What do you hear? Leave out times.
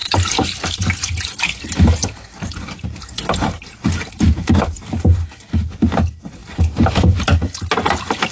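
Seawater spurting and splashing in through a hole drilled through a boat's hull below the waterline, with irregular knocks and clatter from a tool being worked in the hole.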